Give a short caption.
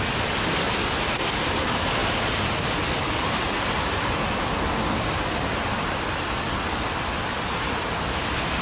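Steady hiss of light rain in the open air, with a few passing vehicles swelling and fading, the loudest of them late on.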